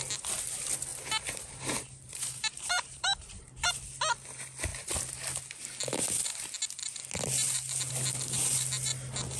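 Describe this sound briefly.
Hand digging tool chopping and scraping into dry soil.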